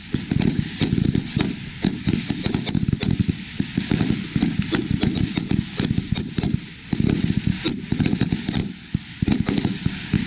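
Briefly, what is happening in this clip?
Rifle fire from many shooters on a firing line.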